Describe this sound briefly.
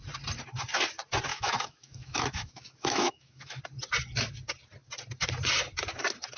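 Steel trowel scraping and slapping tile adhesive onto a plastered wall in quick, irregular strokes.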